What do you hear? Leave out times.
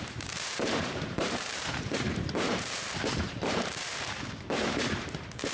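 Gaoo Kinetic 27-shot, 30 mm firework battery (cake) firing.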